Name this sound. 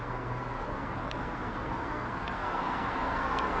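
road traffic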